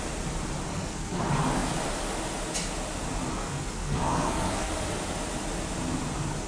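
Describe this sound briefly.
Air-flywheel indoor rowing machines (ergs) whooshing with each drive stroke.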